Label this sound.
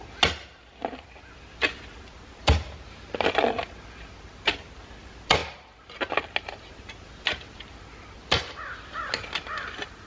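post driver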